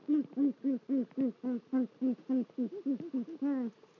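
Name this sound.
animal call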